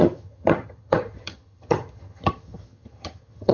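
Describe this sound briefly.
An irregular series of sharp knocks and clicks of kitchenware being handled on a counter, as a clip-lock plastic lid is opened off a glass bowl of ghee.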